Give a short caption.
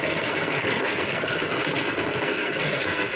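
Washmatic toy washing machine running, its small motor whirring steadily while the drum turns with a wooden Jenga block clattering inside.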